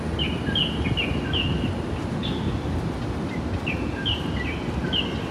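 A songbird calling: strings of short, high chirps in quick little groups, over a steady low rumble of outdoor background noise.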